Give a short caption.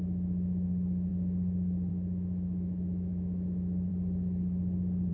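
A fishing boat's engine running steadily: a loud, unchanging low drone.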